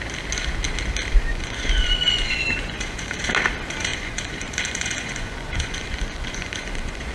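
Sparkler fizzing and crackling faintly, with one sharp snap about three seconds in.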